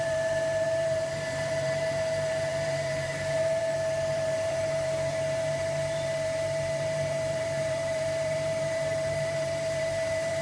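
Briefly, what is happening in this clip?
Vacuum pump running steadily, a low hum with a constant high whine, as it draws vacuum on the bagged carbon-fibre layup.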